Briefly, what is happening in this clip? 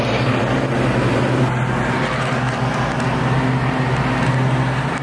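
Lawn-mowing machine's engine running loudly at a steady, unchanging pitch.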